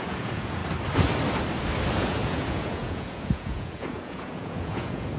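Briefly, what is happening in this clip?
Surf on a sandy beach.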